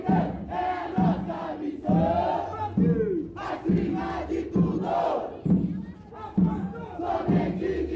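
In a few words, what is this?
marching band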